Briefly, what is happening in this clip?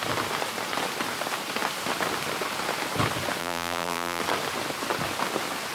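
Steady rain falling.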